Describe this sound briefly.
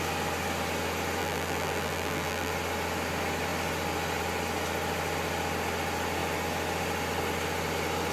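Concrete pump truck's diesel engine running at a steady speed while it pumps concrete through the boom hose into footing forms.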